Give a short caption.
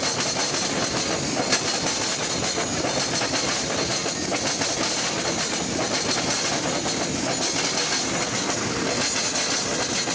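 Freight cars of a Norfolk Southern manifest train rolling past close by: a loud, steady rumble of steel wheels on rail, with clickety-clack as the wheels strike rail joints and a diamond crossing.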